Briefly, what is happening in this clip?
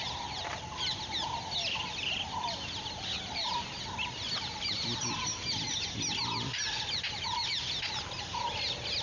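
Countryside bird chorus: many small birds chirping, with one bird repeating a short note over and over, all over a steady high-pitched insect drone. A few short, lower calls stand out now and then.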